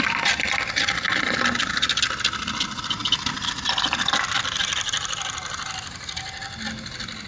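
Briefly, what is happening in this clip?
Homemade tin-can pop-pop boat (otok-otok) engine, fired by a cotton wick burning cooking oil, running with a rapid putt-putt clicking.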